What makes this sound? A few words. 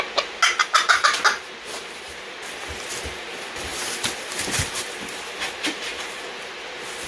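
rooster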